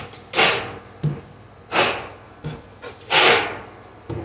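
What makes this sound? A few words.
drywall knife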